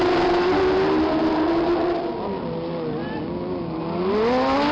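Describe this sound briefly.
Motorcycle engines racing past.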